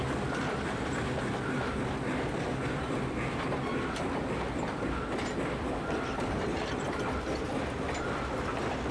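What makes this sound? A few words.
steam train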